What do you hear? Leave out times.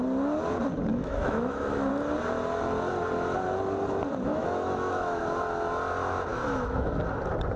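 Engine of a 900-horsepower short-course off-road race truck heard from inside the cab, revving up and falling back again and again as the throttle is worked on the dirt track.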